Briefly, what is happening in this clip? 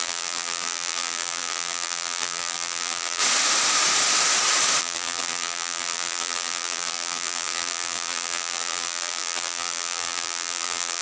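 Heavy rain falling steadily on tiled roofs, an even rushing hiss that does not let up. Two faint, steady high tones run through it unchanged.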